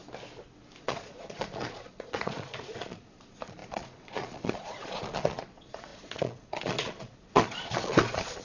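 Shrink-wrapped cardboard trading-card boxes being lifted out of a case and handled: light, irregular knocks of cardboard on cardboard and rustling of the plastic wrap, with a few louder knocks near the end.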